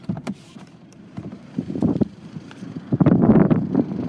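Handling knocks and rustling as the phone is carried out of the car, then loud wind buffeting the microphone from about three seconds in.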